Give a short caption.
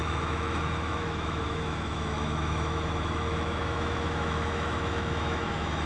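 Kubota M6040SU tractor's diesel engine running steadily while pulling a trailer heavily loaded with rice sacks.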